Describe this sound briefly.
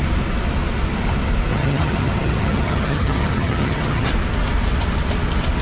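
Steady low rumble.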